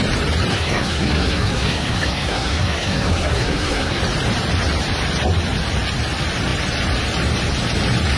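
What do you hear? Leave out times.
Hailstorm: hail and heavy rain pelting down in a loud, steady hiss, with a low rumble underneath.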